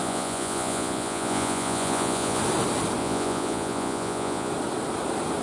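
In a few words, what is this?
ocean surf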